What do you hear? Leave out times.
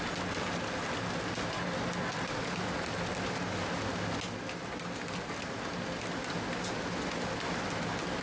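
HO-scale model train cars rolling past on the track.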